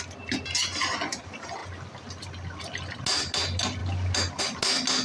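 Slotted metal spatula scraping and knocking against a black iron karahi as it pushes tomatoes aside through wet mutton-and-tomato stew. A few strokes come at first, then a quicker run of clinks and scrapes from about three seconds in.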